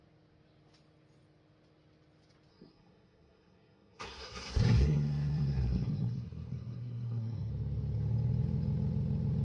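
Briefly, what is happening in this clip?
A few faint clicks.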